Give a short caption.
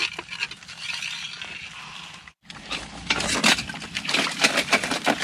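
Stone slabs being knocked, broken and scraped apart by hand to open up a mud crab's hiding hole.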